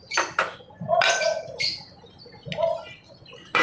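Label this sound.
mess tin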